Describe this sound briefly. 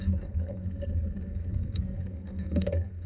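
A TerraTrike recumbent trike rolling along a paved path, heard through a camera mounted on its frame: a steady low rumble with scattered clicks and knocks from the frame over bumps and seams.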